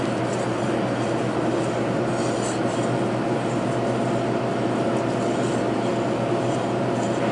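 A kitchen knife's steel edge being rubbed back and forth along a sharpening whetstone, a steady scraping.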